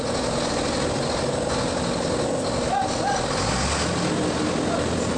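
An engine running steadily at idle, a constant drone, with a few light clicks about halfway through.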